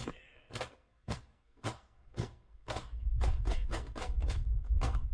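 Wooden box cajón (a Leiva 'easy' cajón) played with bare hands: a steady groove of sharp slaps on its front plate, the rhythm pattern just taught with the syllables 'ma-ke-no-ko'. A low rumble runs under the strikes from about three seconds in.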